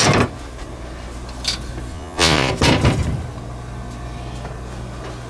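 Glass-paned wooden cabinet doors being shut: a sharp knock just after the start, then two more knocks close together about two and two and a half seconds in, over a steady low hum.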